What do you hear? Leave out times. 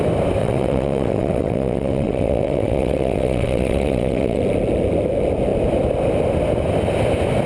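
Radio-controlled model plane's motor and propeller running steadily in flight with wind rush, heard from a camera mounted on the plane itself; the level and pitch hold even throughout.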